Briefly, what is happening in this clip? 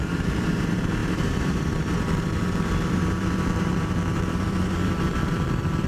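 Sport motorcycle engine running at high, steady revs during a top-speed run.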